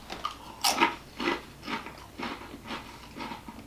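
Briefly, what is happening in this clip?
Crunchy nacho cheese tortilla chip being bitten and chewed.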